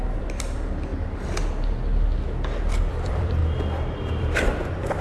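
Box cutter slitting the packing tape on a cardboard shipping box, then the box lid being lifted open, with several sharp clicks and scrapes of handling over a low steady hum.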